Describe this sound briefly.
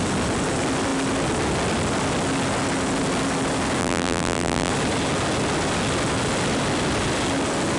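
Electric motor and propeller of an RC model airplane, heard loud and close from a camera on its fuselage: a steady propeller drone under heavy rushing noise.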